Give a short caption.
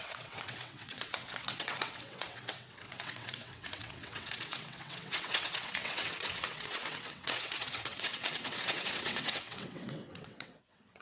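Foil sachets of Chocolatos chocolate drink powder crinkling and rustling as they are torn open and emptied by hand into a steel pot.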